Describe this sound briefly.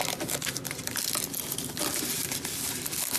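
Plastic film being torn and crinkled off an instant cup ramen, with sharp clicks of the cup being handled, and the paper lid being peeled back.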